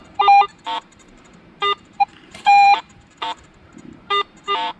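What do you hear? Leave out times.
Garrett AT Pro metal detector beeping as its coil sweeps over a nickel lying close to another target: a string of short tone-ID beeps in an irregular rhythm, some lower-pitched and some higher.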